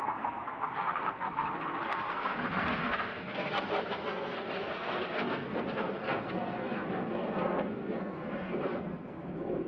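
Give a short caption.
BAE Hawk jet trainer's Rolls-Royce Turbomeca Adour turbofan rushing past during an aerobatic display.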